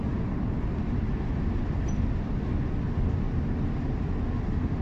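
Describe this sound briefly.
Intercity coach driving along a highway, heard from inside at the front: a steady low rumble of engine and tyre noise.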